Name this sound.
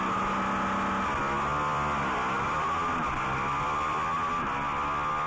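motorcycle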